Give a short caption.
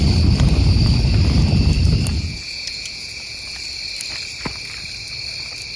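Driftwood campfire crackling and popping, with irregular sharp snaps over a low rumble, against a steady high chorus of insects.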